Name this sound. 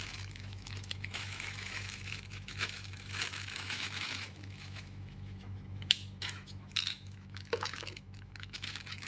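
plastic bag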